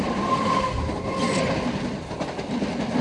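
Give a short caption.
Electric suburban local train passing close by: a steady rumble of the coaches with clickety-clack of the wheels over rail joints.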